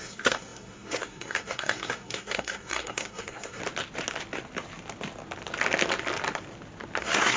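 Clear plastic bag crinkling and rustling as skeins of yarn are pulled out of it, a run of quick crackles with louder rustling about six seconds in and again near the end.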